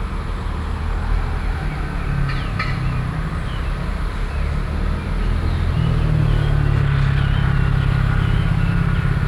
三灣國小, Sanwan Township - In the square of the temple
School for earthquake drills, Bird call, Traffic sound, Binaural recordings, Sony PCM D100+ Soundman OKM II
Sanwan Township, Miaoli County, Taiwan, 15 September 2017, ~08:00